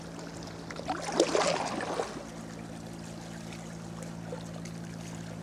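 Sea water lapping and gurgling against a kayak's hull, with a brief louder splash of trickling water about a second in.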